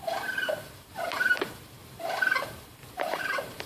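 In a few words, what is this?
turkey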